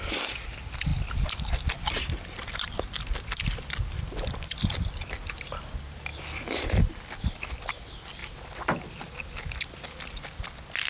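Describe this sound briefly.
A person eating close to the microphone: biting and chewing food in irregular sharp clicks and bites, a few of them louder.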